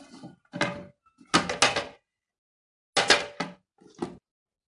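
An aluminium tin turned upside down on a plate, knocked and tapped by hand to loosen the set cornflour halwa and turn it out. A clatter at the start, then a string of sharp metallic knocks, two pairs close together.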